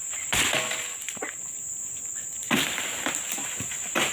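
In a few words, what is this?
harvesting sickle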